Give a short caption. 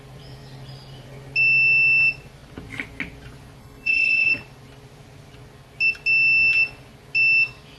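Multimeter continuity beeper sounding in short, uneven beeps, about five in all, each starting and stopping as the probe tips make and break contact on the circuit board. Faint clicks of the probe tips on the board come between the beeps.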